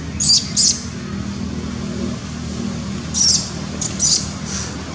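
Short, high-pitched animal chirps in small groups: two about half a second in, then a run of three between about three and a half and five seconds in. They sound over a steady low hum.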